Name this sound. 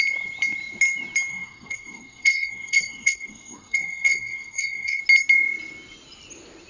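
cowbell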